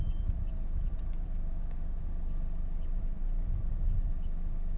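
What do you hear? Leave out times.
A car's engine running while the car sits still, a low steady rumble.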